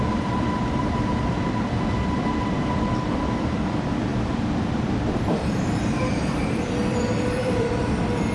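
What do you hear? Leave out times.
Steady cabin noise inside a Beijing Subway Line S1 medium-low-speed maglev train pulling in to a stop at a station.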